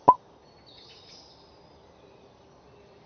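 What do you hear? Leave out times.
Sharp, isolated clicks and snaps.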